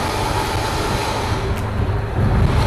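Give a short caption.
Steady low hum and noise of a running bus, with no sudden events.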